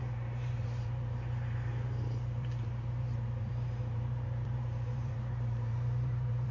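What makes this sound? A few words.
appliance hum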